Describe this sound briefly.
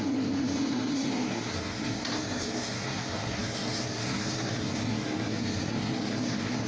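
An engine idling with a steady low hum.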